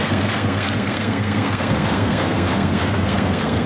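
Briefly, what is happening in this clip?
Many tapans, large double-headed Balkan folk drums, beaten together in a loud, continuous massed roll that makes a dense, steady rumble.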